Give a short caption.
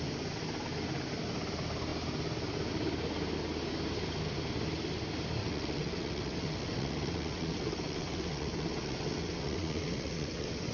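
Black Hawk helicopter running on the ground, a steady loud rotor and turbine noise.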